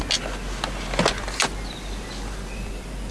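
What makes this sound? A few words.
seatbelt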